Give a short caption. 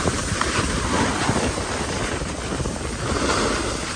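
Wind rushing over the microphone on a fast downhill snowboard run, mixed with the hiss and scrape of board edges carving packed snow. The noise swells and eases several times as the turns are made.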